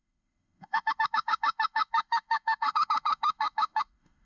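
A hunter's hand-blown goose call: a rapid, even run of about twenty short clucking notes, roughly seven a second, that stops about four seconds in.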